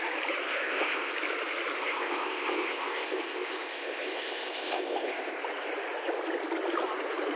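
Shallow river water flowing steadily over rocks.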